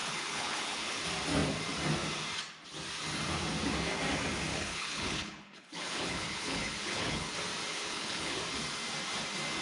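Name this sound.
wire brush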